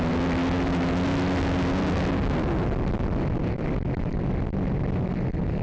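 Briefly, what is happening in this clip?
Flat track racing motorcycle engine heard up close on board, loud.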